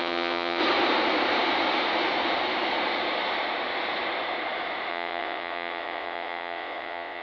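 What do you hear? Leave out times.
Container freight train's wagons rolling on the rails, a steady rushing noise that fades gradually and grows duller as the train draws away.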